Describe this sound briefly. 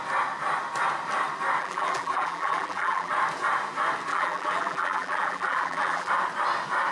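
Sound decoder in a model Beyer-Garratt steam locomotive playing its exhaust beats through a small sugar cube speaker.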